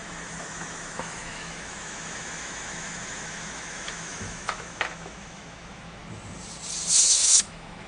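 A short blast of compressed air, under a second long, near the end, blowing cleaning solvent dry off a phone logic board. Before it a faint steady hiss and two small clicks.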